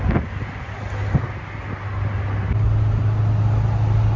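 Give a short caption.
Engine drone and road noise inside the cab of a moving van, with a couple of short knocks.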